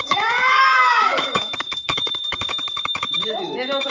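Voices shouting in a small, echoing stairwell, with a rapid clatter of sharp clicks in the middle. A thin, steady high-pitched tone runs under it all.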